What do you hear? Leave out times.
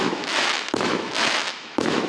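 A 52-shot consumer firework cake firing.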